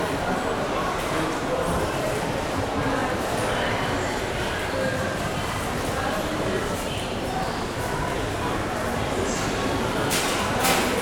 Soundscapes > Urban
AMBPubl Mall GILLE DARMSTADT Rode BFormat 8.31 4-48-24
Ambisonics Field Recording converted to B-Format. Information about Microphone and Recording Location in the title.
3D, ambisonics, ambience, spatial